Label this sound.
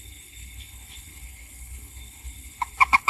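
frog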